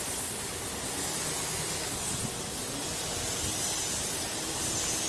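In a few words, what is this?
engine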